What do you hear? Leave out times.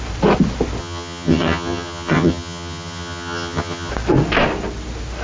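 Scattered light clicks and knocks of kitchen handling at a refrigerator and counter.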